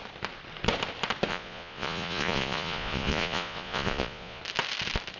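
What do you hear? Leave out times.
Fireworks going off in quick succession: many sharp bangs packed close together over constant crackling.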